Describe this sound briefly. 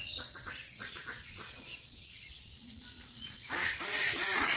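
Ducks quacking in rapid runs of repeated calls, in three bouts.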